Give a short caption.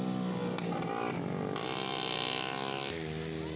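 Motorcycle engines running, with one bike riding past along the bend.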